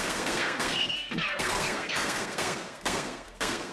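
Battle gunfire: a rapid fusillade of rifle and machine-gun shots, with a few high falling whistles of passing or ricocheting bullets about a second in.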